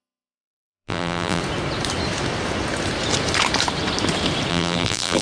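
About a second of silence, then the steady outdoor rush of a riverbank, with scattered sharp clicks and rustles of someone pushing through brush on foot. It grows louder about five seconds in.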